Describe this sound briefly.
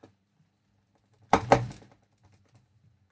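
Scattered clicks and knocks of a screwdriver and gloved hands seating a timer switch and a fan speed switch into a metal wall box.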